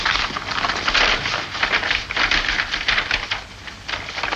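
Paper rustling and crackling in irregular bursts as the deeds are unfolded and handled, the loudest rustle about a second in.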